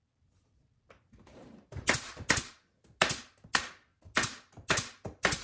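Pneumatic nail gun firing about seven nails into a wooden trim board, one sharp shot roughly every half second.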